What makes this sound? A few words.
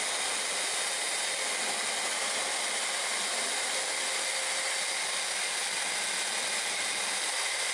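grinder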